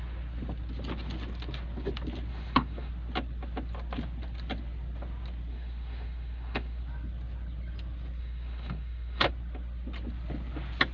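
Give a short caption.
Scattered sharp clicks and knocks as the truck's plastic dashboard trim panel and wiring are handled.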